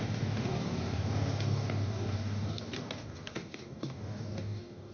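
Scattered light clicks and taps of plastic and metal parts being handled on a Kyocera TASKalfa copier drum unit, over a low steady hum that fades in the second half.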